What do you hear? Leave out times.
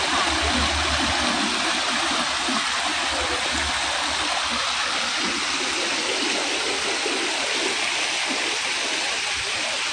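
Water running steadily over small rock-garden waterfalls and along a shallow stream.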